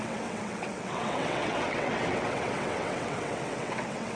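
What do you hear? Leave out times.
Rowing machine flywheel whooshing with each stroke.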